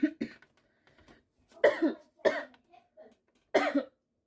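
A boy coughing repeatedly: a quick run of coughs at the start, then single coughs every second or so.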